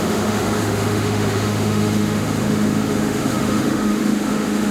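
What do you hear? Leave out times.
Honda HRX217 walk-behind lawn mower's single-cylinder four-stroke engine running steadily while mowing grass.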